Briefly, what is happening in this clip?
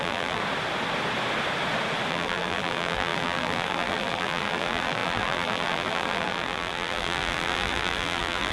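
Small woodland stream cascading over rocks in a little waterfall: a steady, loud rush of water.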